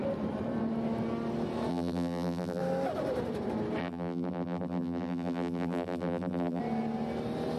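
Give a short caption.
Toyota Altezza with a swapped-in Nissan RB26 2.6-litre twin-cam straight-six and a single T04Z turbo, heard from inside the cabin under hard track driving. The revs climb and fall repeatedly as it accelerates, shifts and lifts for corners.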